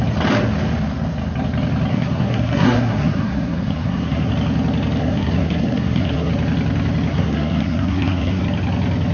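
A 2007 Harley-Davidson Dyna Wide Glide's 1584cc Twin Cam 96 V-twin idling steadily, with two brief sharp clicks about a half and three seconds in.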